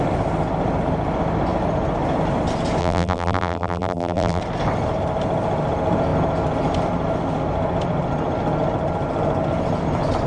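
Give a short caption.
Hino PDG-KV234N2 city bus running along the road, its diesel engine droning steadily, with a few faint knocks and rattles.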